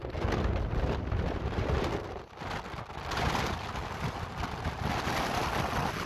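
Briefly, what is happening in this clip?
Steady rushing of wind and road noise through the open window of a fast-moving truck.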